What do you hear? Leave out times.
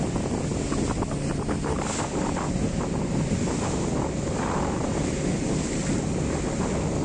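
A small motorboat under way: a steady engine drone mixed with water rushing past the hull and wind buffeting the microphone.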